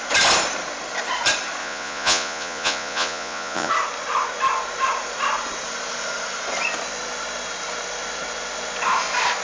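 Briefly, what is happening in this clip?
Backhoe loader's engine running steadily, with repeated sharp clanks and knocks from the bucket and arm as it works through piled-up earth and rubble.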